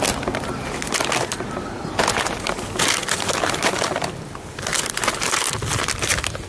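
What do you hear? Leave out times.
A person chewing a chocolate-filled biscuit, mixed with the crinkling of a plastic snack packet, in irregular clusters of short crackly sounds.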